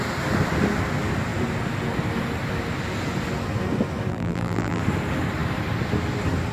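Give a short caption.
Small sea waves breaking and washing up onto a sandy beach, with wind buffeting the microphone as a steady low rumble.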